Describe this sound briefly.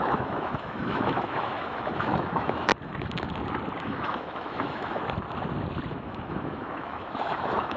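Heavy wind buffeting the microphone of a waterproof camera on a sea kayak, with water sloshing and splashing around the boat in rough, gusty conditions.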